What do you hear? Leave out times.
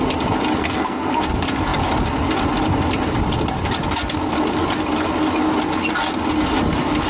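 Steel wheels of a ride-on miniature railway train rolling over small-gauge track: a steady rumble with frequent clicks and knocks at rail joints and turnouts, and a small engine humming underneath.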